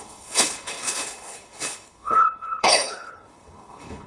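Kitchen handling sounds: wrapping rustles and dishes or cutlery clatter in short strokes, then a sharp ringing clink. A short, steady high tone sounds just before the clink.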